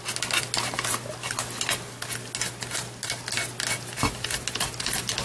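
Hand rivet-nut (captive nut) tool being unscrewed from a freshly set captive nut in an aluminium plate: a run of light, irregular metal clicks and ticks from the tool's threaded mandrel and handles, with one louder knock about three-quarters of the way through.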